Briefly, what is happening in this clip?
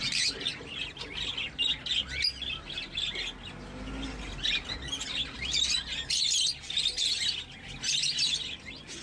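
Rosy-faced lovebirds chirping in quick, shrill bursts, several birds calling over one another.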